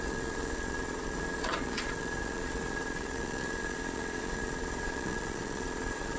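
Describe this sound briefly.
Steady mechanical hum with several fixed pitches, and a few sharp metallic clicks and taps from hand work on a diesel injection pump as it is fitted to the engine.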